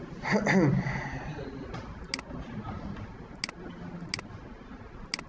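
Four sharp computer mouse clicks, about a second apart, picking points for a linear dimension in a CAD drawing. A brief vocal sound comes about half a second in.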